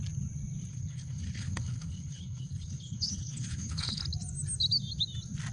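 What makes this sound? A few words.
bird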